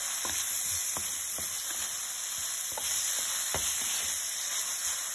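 Pork strips and sliced potatoes sizzling in a hot wok as a wooden spatula stirs them: a steady frying hiss with several short scrapes and knocks of the spatula against the pan.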